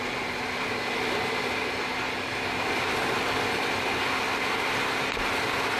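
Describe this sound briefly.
Bajaj Pulsar NS200 single-cylinder engine humming steadily at highway cruising speed, around 100 km/h, under heavy wind rush on the action camera's built-in microphone.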